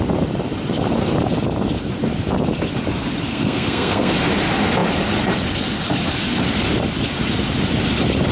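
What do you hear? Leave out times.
A steam-hauled passenger train running along the track, heard from an open coach window: the wheels clack and knock over the rail joints against a steady rush of wind and running noise.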